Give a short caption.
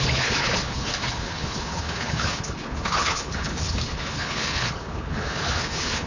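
Hand trowel scraping and rubbing wet stucco patching mix onto a ceiling in quick repeated strokes.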